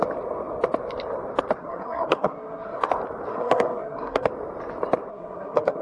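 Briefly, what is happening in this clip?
Skateboard rolling on a concrete driveway: a steady rumble from the wheels.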